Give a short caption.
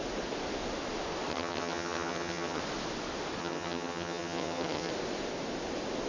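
Rough sea surf breaking and washing up a sandy beach.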